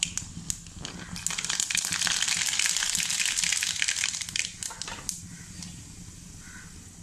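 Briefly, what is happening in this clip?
Hot oil sizzling and crackling in an aluminium kadai.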